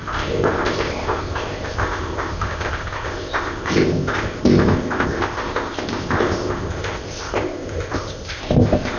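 Table tennis ball clicking off paddles and table: scattered, irregular taps, with a sharper one about halfway and the loudest pair of clicks near the end.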